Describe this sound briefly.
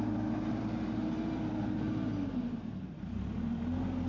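JCB 3CX backhoe loader's diesel engine working, its revs rising and dropping several times as it loads and drives.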